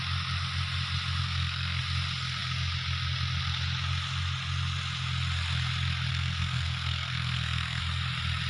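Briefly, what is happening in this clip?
Fiat tractor's diesel engine running steadily under heavy load as it pulls a rotavator through the soil, a hard pull for this tractor.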